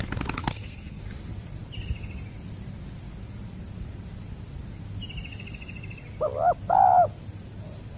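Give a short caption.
Spotted doves cooing in repeated phrases, with short high chirps from another small bird in between.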